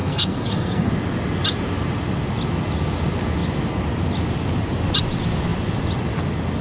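A bird giving four short, sharp, high chirps, spaced one to three and a half seconds apart, over a steady low rumble of background noise.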